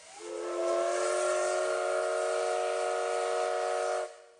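Steam whistle of the C12 tank locomotive C12 66 giving one long blast of about four seconds, several tones sounding together as a chord. The pitch settles slightly upward as it opens, then it holds steady and cuts off sharply. It is the whistle sounded for the train's departure from the station.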